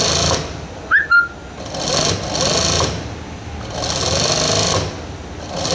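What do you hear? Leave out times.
Industrial sewing machine stitching in about nine short runs, each speeding up and slowing down, with short pauses between as the fabric is turned.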